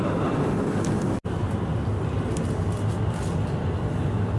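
Interior of a shinkansen car standing at the platform: a steady low hum and hiss of the train's ventilation and equipment with a few faint clicks. The sound cuts out completely for an instant about a second in, and before that cut the noise is louder and busier.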